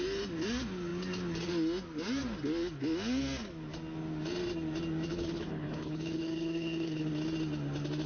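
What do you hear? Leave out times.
Yamaha ATV engine heard from the rider's seat, repeatedly revving up and dropping back as the throttle is worked, with a few steady held-throttle stretches between the revs.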